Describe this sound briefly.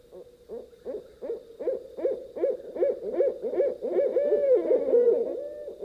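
Owls hooting: many short hoots following one another quickly and overlapping.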